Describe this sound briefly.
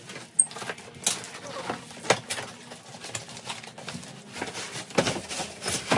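Cardboard boxes being handled while a boxed TV tray table is pulled out: irregular scrapes, taps and knocks of cardboard.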